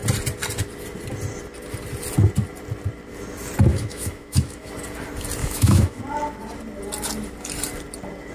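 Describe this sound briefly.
Red onions being rummaged through in a plastic crate: rustling of dry skins and handling, with a few dull knocks as onions bump each other and the crate.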